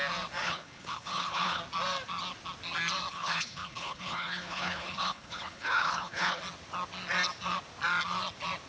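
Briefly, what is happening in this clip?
A flock of domestic geese honking, many short calls overlapping without a break.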